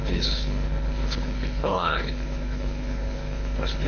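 Steady electrical mains hum, a constant low buzz with overtones, running through the whole recording.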